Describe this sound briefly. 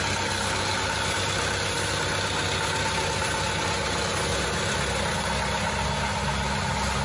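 Mitsubishi Canter truck's turbodiesel engine idling steadily.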